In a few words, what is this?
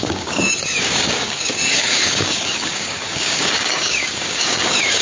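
leaves rustling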